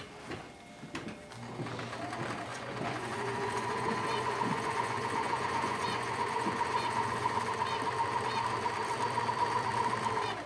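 Electric sewing machine stitching a seam. After a few clicks, the motor speeds up about a second in, runs steadily, and stops about a second before the end.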